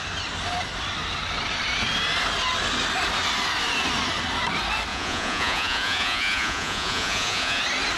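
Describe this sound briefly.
Brushless electric RC cars running hard, their motor whine rising and falling in pitch as the throttle is worked, over a steady hiss.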